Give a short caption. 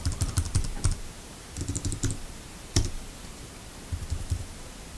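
Computer keyboard keystrokes, clicking in several short bursts of quick taps with brief pauses between them, as lines of text are edited.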